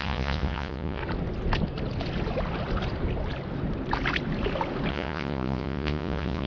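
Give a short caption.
Choppy lake water splashing and slapping against a sea kayak's hull as it moves through the waves, with wind buffeting the microphone.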